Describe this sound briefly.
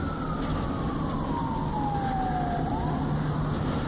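Emergency vehicle siren on a slow wail.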